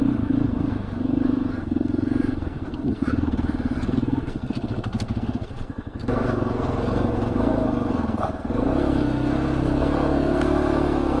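Yamaha XT250's single-cylinder four-stroke engine pulling the bike slowly over rocky trail, its note changing with the throttle. It goes ragged and low about halfway through, picks up sharply just after, then rises and falls again toward the end, with scattered knocks from rocks under the tyres.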